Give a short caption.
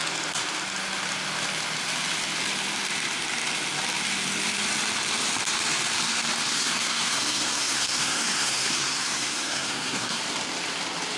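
Atlas N scale GE Dash 8-40CW model locomotive running around the layout with its coal hoppers: a steady hiss-like whir of the motor and wheels on the track.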